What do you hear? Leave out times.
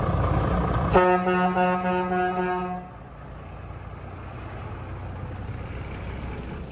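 Scania V8 diesel lorry engine running.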